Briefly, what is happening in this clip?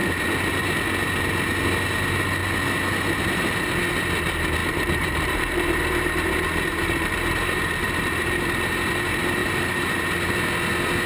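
Racing kart's small engine running continuously at race pace, heard close up from the kart itself: a loud, steady drone whose pitch wavers slightly as it goes.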